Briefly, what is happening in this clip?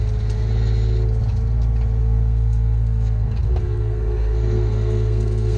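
Compact excavator's diesel engine running steadily, heard from inside the operator's cab, as the hydraulic boom and bucket are worked. A tone in the drone shifts and dips in pitch now and then, and short knocks come through at scattered moments.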